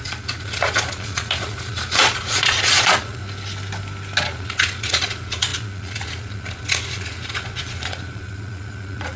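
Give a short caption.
Plastic packaging being handled and opened.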